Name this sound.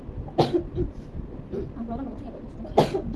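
cough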